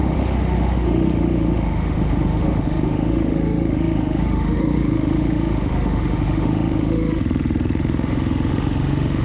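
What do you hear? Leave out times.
450 cc single-cylinder four-stroke dirt bike engine running under way, its revs rising and falling with throttle and gear changes. Wind rushes over the microphone, with clatter from the bike over the rough dirt track.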